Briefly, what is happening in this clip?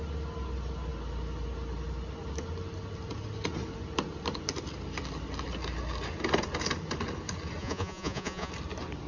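Street noise.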